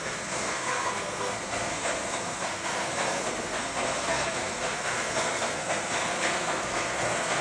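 Darjeeling Himalayan Railway Class B 0-4-0 saddle-tank steam locomotive pulling away from a standstill, its exhaust beating and steam hissing.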